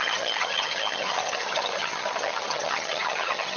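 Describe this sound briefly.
Butter sauce being poured onto sweet potato mash: a faint, steady crackle of small ticks and trickling.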